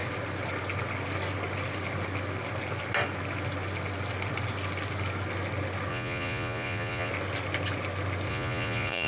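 Vegetable stew simmering in a stainless steel pot with a steady bubbling hiss. Two sharp knocks cut through it, one about three seconds in and one near the end.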